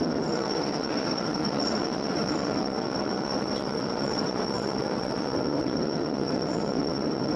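Steady industrial machinery noise: a dense, even rumble with a thin, constant high whine above it.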